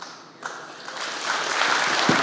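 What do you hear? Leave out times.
Live audience applauding.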